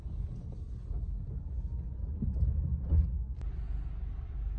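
Low, steady rumble of a car's engine and tyres heard from inside the cabin while driving, swelling a little with a brief louder knock about two and a half seconds in.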